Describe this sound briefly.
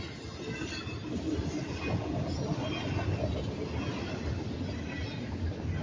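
Double-stack container cars of a freight train rolling steadily past, with a continuous rumble of steel wheels on rail. Short high metallic tones come and go above the rumble.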